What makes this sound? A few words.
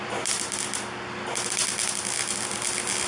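welder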